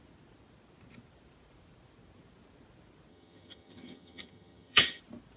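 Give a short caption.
Handling of a microscope and a phone held to its eyepiece.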